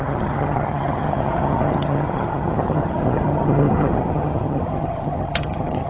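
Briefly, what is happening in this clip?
Wind buffeting the microphone of an action camera on an open boat: a loud, steady, rumbling rush.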